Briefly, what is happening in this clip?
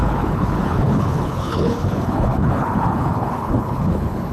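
Muffled outdoor ambience through an action camera's built-in microphone: a low rumble with wind on the microphone and scattered thumps.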